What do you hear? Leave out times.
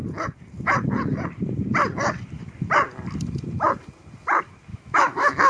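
Dogs barking and yipping in play, short sharp barks coming in quick clusters of two or three, over a steady low rush.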